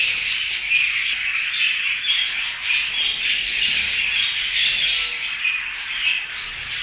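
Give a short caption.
Several budgerigars chattering and squawking together in an unbroken warbling chorus.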